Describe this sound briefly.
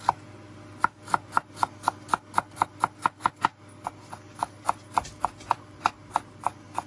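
Chef's knife chopping garlic on a wooden cutting board.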